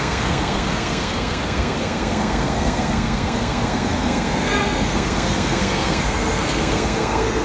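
Road traffic on a city street: steady noise of cars and a bus driving past close by, with a brief beep about four seconds in.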